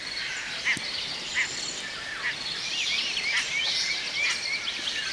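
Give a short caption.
Several songbirds singing at once, a dense mixed chorus of chirps, trills and whistles.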